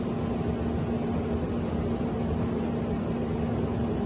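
Steady, even noise with a constant low hum, machine-like and unchanging.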